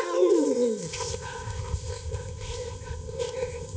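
A single loud animal call that slides steadily down in pitch over about a second, near the start, over a steady low rumble.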